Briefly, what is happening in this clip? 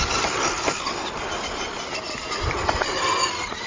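RC rock crawler's electric motor and gears whining, the pitch rising and falling with the throttle as it crawls, with scattered clicks and scrapes.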